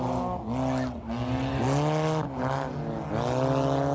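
Front-wheel-drive race cars on studded tires sliding on an ice track, their engines revving up and dropping back about four times, then holding high near the end. A burst of hiss about two seconds in.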